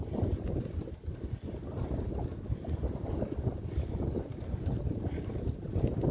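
Wind buffeting the microphone of a moving rider, an uneven low rumble.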